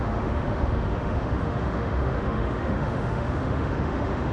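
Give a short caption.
Heavy lorry diesel engines, from Mercedes-Benz Actros and MAN tractor units, running as they pull away in a queue.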